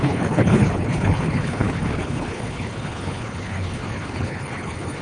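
Steady running noise of a passenger vehicle heard from inside, engine and tyres on a rough mountain road with rattling, and one louder jolt about half a second in.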